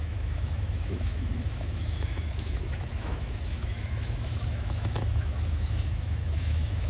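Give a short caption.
Outdoor ambience: a steady high-pitched insect chorus over a constant low rumble, with a few faint ticks.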